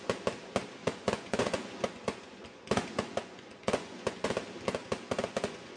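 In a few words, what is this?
fireworks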